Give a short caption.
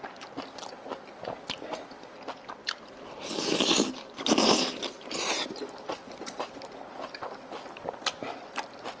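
Close-up eating sounds: chewing and chopsticks clicking against bowls.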